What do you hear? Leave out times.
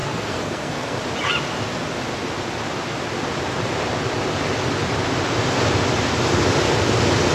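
Surf breaking on a sandy beach, a continuous rush of waves with some wind, swelling and easing in level.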